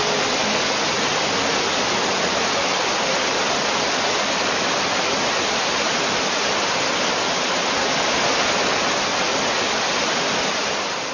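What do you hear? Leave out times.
Water rushing and splashing steadily through a turning mill water wheel.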